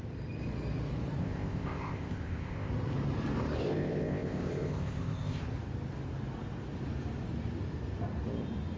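City street traffic, mostly motorbike engines running with a steady low rumble; one vehicle passes closer and is loudest about three and a half seconds in.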